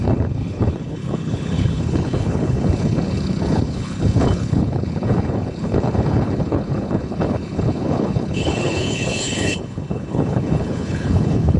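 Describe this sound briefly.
Wind buffeting the microphone and engine and road noise of a moving motorcycle, a steady low rumble.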